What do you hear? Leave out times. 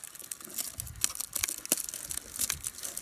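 Clear adhesive tape being pulled, torn and pressed around the motor mount of a cardboard model plane, with cardboard rubbing and crinkling.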